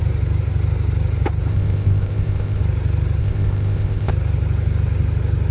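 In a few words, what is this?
bulldozer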